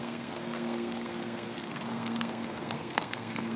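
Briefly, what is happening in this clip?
Light rain: a steady hiss with scattered sharp drop ticks, over a faint steady hum.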